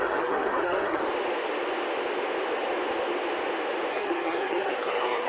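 Steady hiss of FM radio noise from a Yaesu FT-897D receiver tuned to the ISS downlink, with no signal on the channel between the station's transmissions. It cuts off abruptly at the very end.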